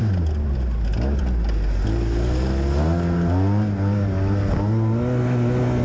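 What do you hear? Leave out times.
Arctic Cat Wildcat side-by-side's engine pulling the machine along, revving up and easing off again and again.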